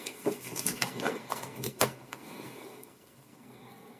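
Sharp plastic clicks and knocks as AAA batteries are handled and pushed into the goggles' plastic battery compartment, the loudest click about two seconds in, then quieter fumbling.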